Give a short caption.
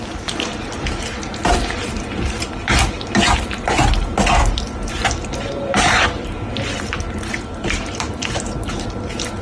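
Wooden spatula stirring beef, eggplant and cherry tomatoes in a nonstick frying pan.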